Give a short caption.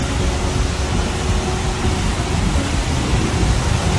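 Self-serve car wash pressure-washer wand spraying water.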